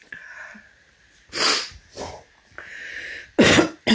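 A woman crying: short sniffs and catches of breath, then a louder cough-like sob near the end.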